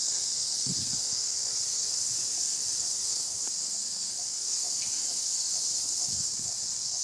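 Steady high-pitched drone of forest insects, with a faint regular ticking about twice a second. Two soft low thumps come about half a second in and near the end.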